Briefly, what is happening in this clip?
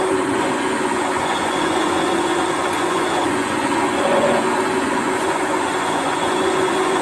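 Drilling machine running with a 5 mm tapping drill cutting into metal: a steady machine hum with a few tones that swell and fade as the cut goes on.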